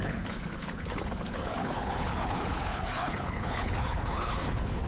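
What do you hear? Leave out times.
Dirt bike riding on a track.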